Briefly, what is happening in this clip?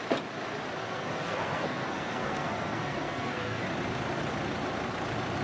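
Street traffic: the steady noise of cars running along the road.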